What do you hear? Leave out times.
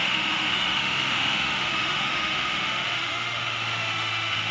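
Mahindra tractor's diesel engine running under load, hauling a loaded sugarcane trolley through mud.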